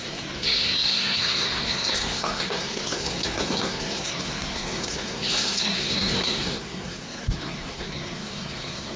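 Battered potato sticks deep-frying in a steel wok of hot oil: a steady sizzle that swells louder twice, with a few light metal clicks from the tongs.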